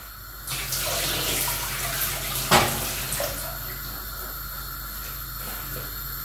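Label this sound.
water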